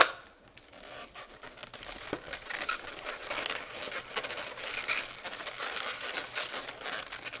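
Latex 260 balloon popping sharply just after the start as the extra length is broken off, then the rubbing, crinkling and squeaking of latex balloons being handled and twisted.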